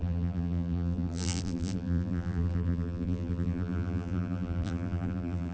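Steady low engine and road rumble heard from inside a coach bus. A brief crackle of handling noise comes about a second in.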